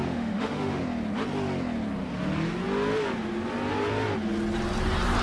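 A car engine revving hard, its pitch climbing and dropping over and over under a hiss of noise, growing louder near the end.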